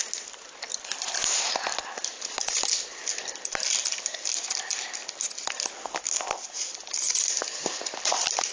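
Crinkling and rustling of a baking-paper origami crane being handled and shaped in the hands, with many sharp crackles, busiest about one and a half seconds in and again near the end.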